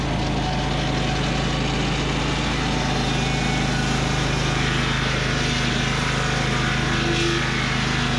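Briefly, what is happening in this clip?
Lucas Mill 618 swing-blade sawmill's 18 hp Vanguard V-twin engine running under load as its circular blade rips a board from a lodgepole pine log, with a dense hiss of cutting.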